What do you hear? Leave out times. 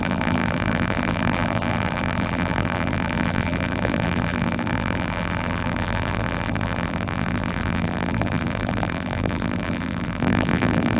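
Bobcat E42 compact excavator running steadily as it tracks over and spreads fresh dirt with its blade, a steady whine sitting over the engine note.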